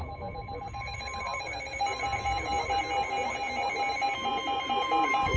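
NOAA weather radio sounding its warning alert: a steady tone near 1 kHz with a pulsing, repeating beep pattern over it, growing louder. It is the alarm that precedes a severe thunderstorm warning broadcast.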